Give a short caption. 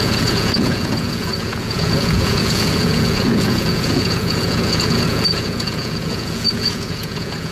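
A machine engine running steadily, with a constant high whine over it, and a few scattered knocks.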